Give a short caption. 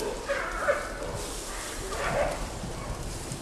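Wild giant pandas calling in the mating season.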